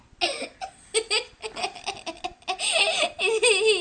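A young girl and a woman laughing: a run of short giggling bursts, with a higher, wavering laugh near the end.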